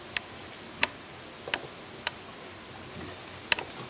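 A chinchilla on a wooden shelf unit making a few faint, sharp clicks, about six spread irregularly over four seconds.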